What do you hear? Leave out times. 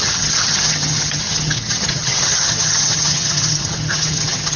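Dry reed stems crackling, rustling and snapping as a hand grips and pushes through a dense reed thicket, with many short sharp snaps. A low steady hum runs underneath.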